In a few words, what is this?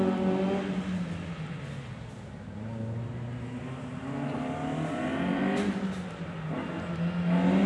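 car engine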